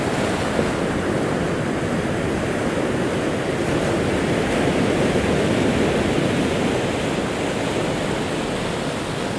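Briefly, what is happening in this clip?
Ocean waves breaking and washing over a rocky, pebbly shore, a continuous rushing that swells and eases in slow surges.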